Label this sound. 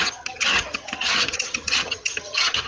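chalk rubbing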